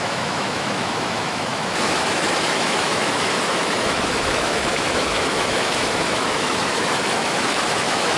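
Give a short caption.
Clear river water rushing over stones in shallow rapids.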